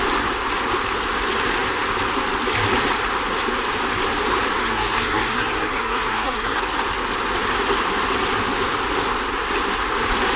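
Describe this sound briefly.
Shallow river rushing over stones in riffles: a steady, unbroken rush of flowing water.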